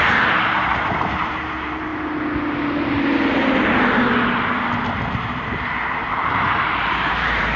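Road traffic: cars driving on the road by the crossing, a rushing tyre-and-engine noise that swells and fades, with a faint low hum that sinks slightly in pitch over a few seconds.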